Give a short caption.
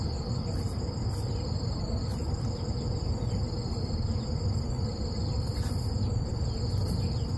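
Insects trilling in a steady high chorus over a low background rumble.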